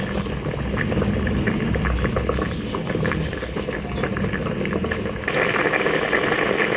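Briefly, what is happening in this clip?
Pangas fish and cauliflower curry boiling in a pot, a steady crackling bubble.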